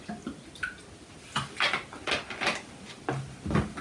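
Water glugging in a plastic bottle as it is tipped up to drink from, with scattered clicks and knocks of the bottle being handled.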